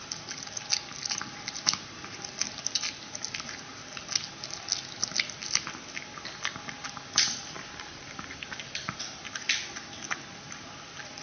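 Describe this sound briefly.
Maltese dog chewing a slice of dried pig ear: a quick, irregular run of small crunching clicks.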